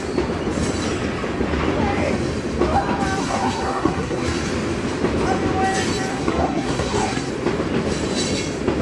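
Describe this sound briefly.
Norfolk Southern manifest freight passing at speed.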